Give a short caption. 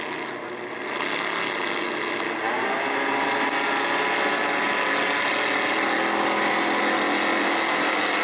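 Several racing speedboat engines running hard together, their overlapping engine notes bending slightly in pitch.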